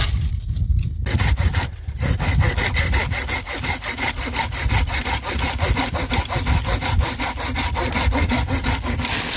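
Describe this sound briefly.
Wood being sawn with a hand saw: a steady run of rapid, rhythmic saw strokes, with two brief pauses.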